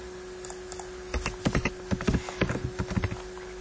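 Typing on a computer keyboard: a quick run of about eight keystrokes, starting about a second in, as a short word is typed. A faint steady hum runs underneath.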